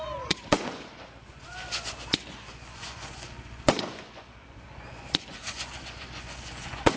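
Aerial firework shells bursting, about six sharp bangs spaced one to two seconds apart, the loudest about four seconds in, with fainter crackling between them.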